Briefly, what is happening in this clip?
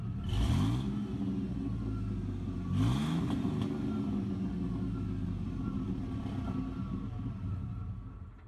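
1990 Chevy C1500 pickup with a loud exhaust out of dual rear tips.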